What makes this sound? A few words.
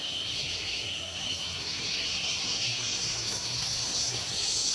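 swiftlet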